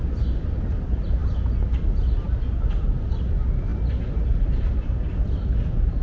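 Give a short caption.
Small birds chirping over and over in short, quick notes, over a steady low rumble of outdoor background noise.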